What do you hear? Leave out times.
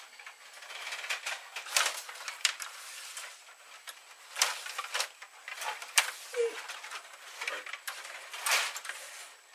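Stiga table hockey game in play: plastic players clacking and rattling as their rods are spun and slid, and the puck knocking against sticks and boards. Irregular clicks and clacks.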